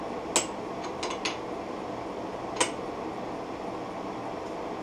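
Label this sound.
lathe chuck key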